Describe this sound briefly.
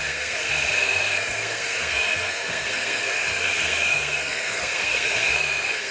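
Philips electric hand mixer running steadily with a whine, its beaters churning through chocolate cake batter.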